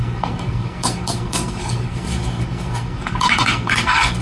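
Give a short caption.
Small hard toy pieces being handled by hand.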